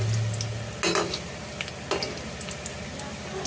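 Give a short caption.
Batter fritters deep-frying in hot oil in a kadhai, sizzling steadily, with a perforated metal skimmer clinking and scraping against the pan several times.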